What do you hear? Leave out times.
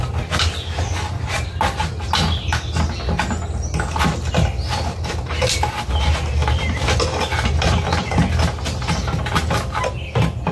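Small Harbor Freight 1¼ cubic-foot electric cement mixer running with a steady low hum, with irregular clatters and scrapes from the drum as the concrete mix tumbles. Birds chirp now and then.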